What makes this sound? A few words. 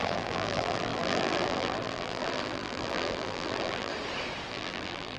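jet airliner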